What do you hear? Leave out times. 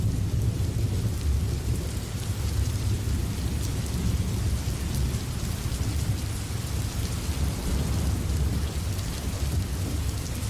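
Steady rain with a low rumble of thunder.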